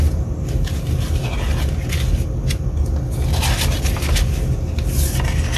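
Pages of a handmade paper journal being turned by hand: a series of soft papery rustles and light taps.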